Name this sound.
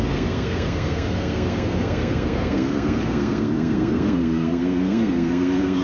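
dirt bike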